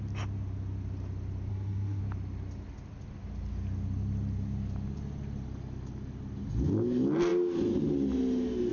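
Fifth-generation Chevrolet Camaro's engine idling steadily with a low hum. About six and a half seconds in it is revved, the pitch climbing and falling back, as the car pulls away.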